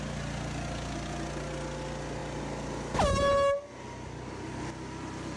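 Steady hiss of a pressure washer spraying. About three seconds in, a loud air horn blast cuts in for just over half a second, its pitch dropping sharply at the start and then holding.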